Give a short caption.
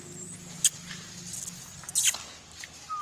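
Stray puppies rummaging through plastic rubbish.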